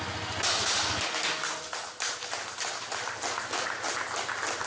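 A confetti popper goes off with a loud burst about half a second in, over the freshly assembled Yamaha R15 V2's single-cylinder engine idling, followed by scattered clapping.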